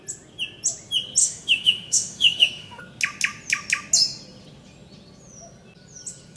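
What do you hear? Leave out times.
Songbirds singing.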